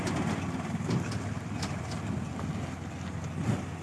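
Diesel tractor engine running steadily while it pulls two loaded sugarcane trailers.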